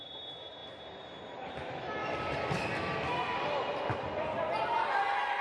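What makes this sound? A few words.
whistle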